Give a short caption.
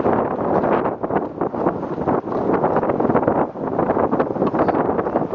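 Strong wind buffeting the microphone.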